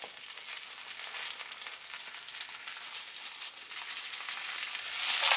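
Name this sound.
frying pancake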